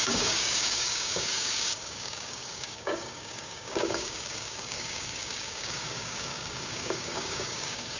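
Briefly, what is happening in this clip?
Chicken and vegetables sizzling in a frying pan as they are stirred, a steady frying hiss whose loudness jumps up and down abruptly several times. A few short scrapes of a utensil in the pan cut through.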